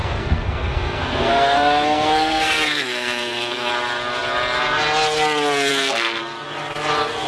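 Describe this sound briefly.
1000 cc MotoGP race bikes at full throttle on track. The engine note climbs in pitch and drops back again and again, like bikes accelerating through the gears, and it rises and fades as several bikes go by in turn.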